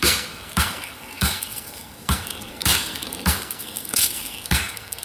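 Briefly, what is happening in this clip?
United Cutlery Black Ronin tomahawk, a 420 stainless steel head, chopping into the base of a sapling.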